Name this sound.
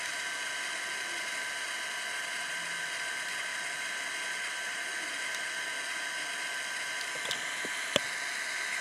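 ambient drone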